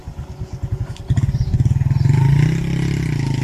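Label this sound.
vehicle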